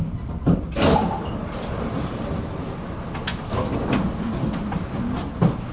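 Tram running along the track: a steady low rumble with irregular knocks and clunks from the wheels and car body, the loudest a little after half a second in and again near the end.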